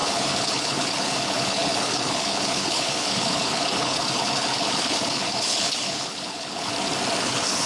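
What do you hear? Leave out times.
Hydro-pneumatic deep-drilling machine running: its electric motor and drill spindles make a loud, steady mechanical whine and hum.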